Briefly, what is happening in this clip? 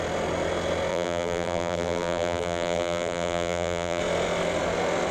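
Yamaha motorcycle engine running at a steady note while cruising, with wind and road noise over it.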